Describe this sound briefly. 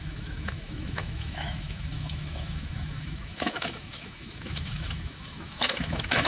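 Wood fire crackling under a spit-roasting crocodile.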